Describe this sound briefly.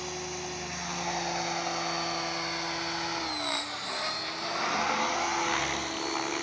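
Blade 500 X electric RC helicopter's motor and rotors whining at a steady pitch.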